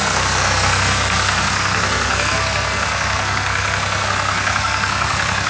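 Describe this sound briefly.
Tractor engine running steadily as the high-clearance boom-sprayer tractor drives along.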